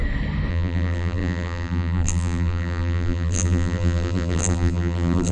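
Computer mouse clicking now and then, about five separate clicks with two close together near the middle, over a steady low background hum.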